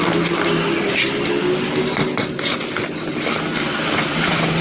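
Spatula stirring and folding thick flour cake batter in a metal mixing bowl: irregular soft scrapes against the bowl, with two sharp knocks a little past two seconds in.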